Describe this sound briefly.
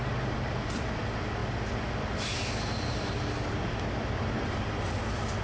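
Semi truck's diesel engine running steadily at low revs.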